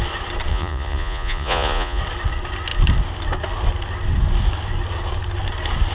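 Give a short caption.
Scott Scale 960 mountain bike ridden over a dry dirt singletrack: a steady low rumble of tyres on the trail, with wind buffeting the microphone. It grows louder and bumpier.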